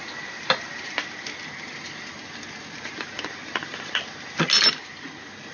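Scattered light clicks and taps of kitchenware being handled on a table, then a short, louder clatter of dishes about four and a half seconds in.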